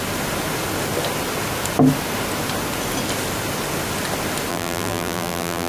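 A mouthful of cider swallowed from a pint glass: one short, loud gulp about two seconds in, over faint room hiss.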